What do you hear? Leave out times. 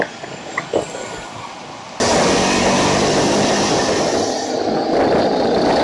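Street traffic heard from a moving bicycle: engines of passing trucks, cars and motorcycles over a steady rush of road and wind noise, jumping abruptly in level a couple of times.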